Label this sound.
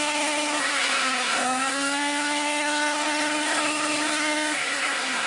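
snowmobile engine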